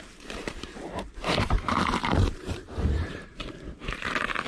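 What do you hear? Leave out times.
Ash bark being peeled by hand off the trunk, tearing and crackling as the sheet pulls away from the bare wood, with a few sharper cracks.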